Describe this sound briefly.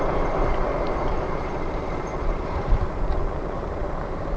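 Wind buffeting the microphone of a camera on a moving e-bike: a rough, uneven rumble that swells and eases.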